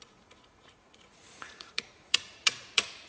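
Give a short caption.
Small hammer tapping the rear steel bolt back through a Bradley trailer coupling head and draw tube.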